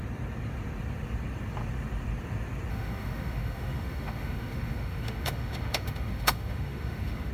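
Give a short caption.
Steady low rumble of cabin noise inside a Boeing 717 on approach: the engine and airflow noise of its two rear-mounted Rolls-Royce BR715 turbofans and the air rushing past the fuselage, with a faint steady hum.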